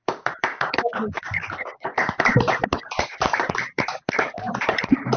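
Several people clapping over a video call: irregular, overlapping claps of uneven loudness.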